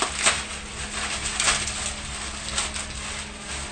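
Plastic packaging rustling and crinkling in short bursts as a parcel is unwrapped by hand, over a steady low hum.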